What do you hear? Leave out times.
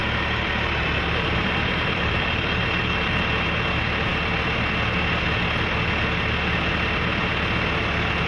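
Heavy rotator wrecker's diesel engine running steadily while it powers the boom hydraulics that hold and slowly swing a loaded cement mixer truck.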